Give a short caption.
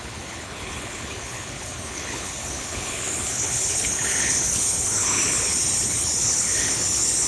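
Cicada buzzing.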